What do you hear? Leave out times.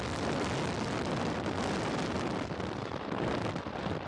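Wind buffeting the microphone over the running engine and road noise of a moving vehicle, loud and steady.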